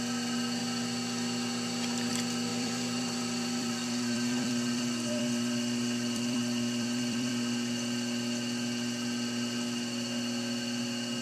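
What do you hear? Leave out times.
Electric pottery wheel running steadily: a motor hum with a higher whine over it, while wet clay is thrown on the spinning wheel head.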